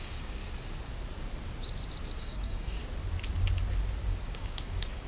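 A single high whistled note about one and a half seconds in: it rises quickly, then holds with a fast trill for just under a second. A few faint short chirps follow over a low rumble.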